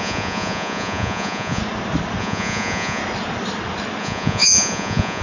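Soft handling and scraping of a fork working gel out of an aloe vera leaf, with one short, loud bird chirp about four and a half seconds in.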